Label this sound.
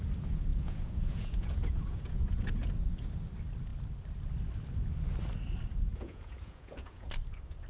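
wind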